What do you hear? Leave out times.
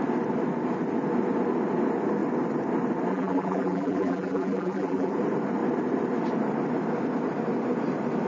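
Airliner cabin noise in cruise flight: the steady drone of jet engines and rushing airflow heard from a window seat, even and unchanging throughout.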